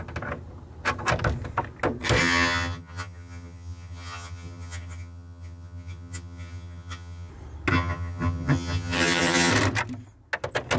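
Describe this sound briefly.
Irregular knocks, clicks and rattles of a metal RV automatic transfer switch box being handled into place, with a few short runs of a cordless 12-volt impact driver driving its mounting screws.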